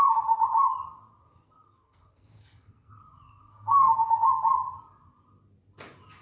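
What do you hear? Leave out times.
Zebra dove (perkutut) cooing.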